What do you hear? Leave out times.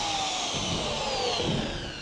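Corded electric screw gun driving screws overhead into ceiling boards.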